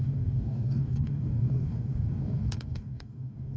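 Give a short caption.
Car engine and road noise heard from inside the cabin while driving.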